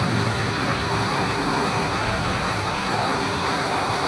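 Steady rush of running water at a water park, with crowd voices in the background; a low steady hum fades out about two seconds in.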